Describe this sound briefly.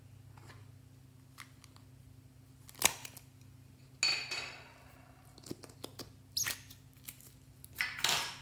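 Slime squeezed, stretched and folded by hand: scattered sharp clicks and pops of sticky slime, with a few louder squelching bursts, over a steady low hum.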